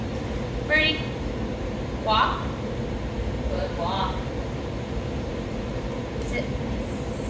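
Three brief, high-pitched calls in a woman's voice, the kind of short cue or praise sounds given to a dog at heel, over a steady low hum.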